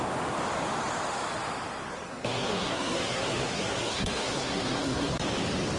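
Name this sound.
ocean waves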